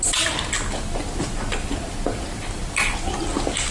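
Wet eating sounds: lips smacking and sucking slimy okro soup off the fingers, with two sharp smacks, about a third of a second in and about three seconds in, and fainter chewing clicks between.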